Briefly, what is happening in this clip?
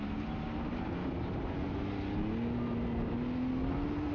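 Can-Am Maverick X3 XRC Turbo RR's turbocharged three-cylinder engine running as the side-by-side drives slowly over dirt, its pitch climbing gradually, over a steady rush of wind and dirt noise.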